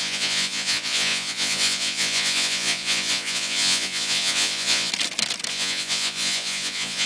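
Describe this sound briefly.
Hail mixed with rain falling steadily: a dense, rapid clicking of hailstones over a hiss of rain.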